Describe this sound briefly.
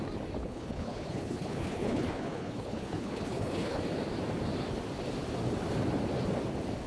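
Wind buffeting the microphone over the steady wash of breaking sea surf.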